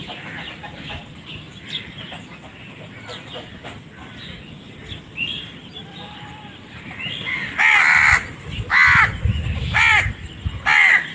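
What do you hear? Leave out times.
House crows cawing.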